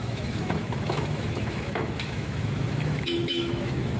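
Street traffic with an engine running, broken by scattered sharp knocks of wooden pushcarts being handled and broken apart. A vehicle horn toots briefly near the end.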